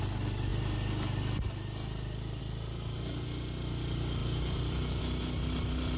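Engine of a moving vehicle running steadily, heard from aboard, with one sharp knock about one and a half seconds in. The engine note climbs a little past the middle, then holds.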